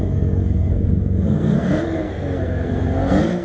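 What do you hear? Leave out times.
Alfa Romeo 3.0 24-valve Busso V6 idling with a few short revs.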